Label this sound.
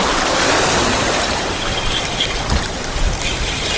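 waves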